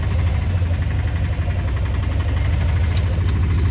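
Auto-rickshaw engine running steadily with a deep drone, heard from inside the passenger cabin while riding.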